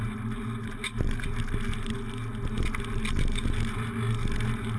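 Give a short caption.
Wind rumbling on the microphone of a bicycle-mounted camera, mixed with tyre and street noise as the cruiser bicycle is ridden.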